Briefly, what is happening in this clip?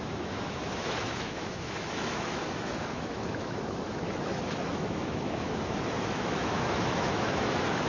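Small surf breaking and washing up a sandy beach.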